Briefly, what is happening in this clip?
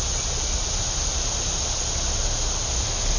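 Steady creekside background noise: a constant hiss with a high, even band on top and low wind rumble on the microphone, with no distinct sounds standing out.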